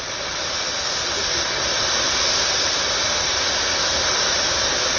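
Steady hiss of escaping steam from a live-steam model of a New York Central Niagara locomotive, building slightly over the first couple of seconds and then holding.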